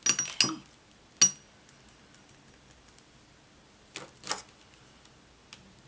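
Paintbrush clinking against a ceramic palette plate while mixing watercolour: a quick cluster of clinks in the first second and another about one and a half seconds in. About four seconds in, a second pair of knocks comes as the brush is set down and metal tweezers are picked up.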